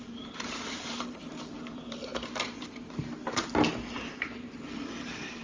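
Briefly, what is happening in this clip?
Chewing and pizza-eating sounds, small mouth and handling noises over a steady low hum.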